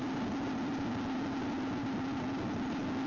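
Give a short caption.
Refurbished Saturn V F-1 engine gas generator firing in a hot-fire test: a loud, steady rush of rocket exhaust noise with a strong low drone underneath.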